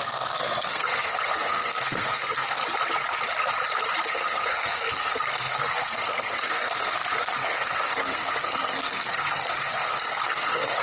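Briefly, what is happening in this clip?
Shallow stream running over rocks.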